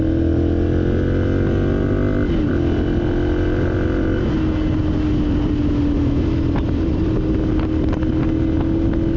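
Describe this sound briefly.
Ducati Monster's L-twin engine under way at road speed.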